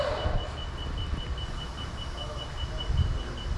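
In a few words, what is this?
motor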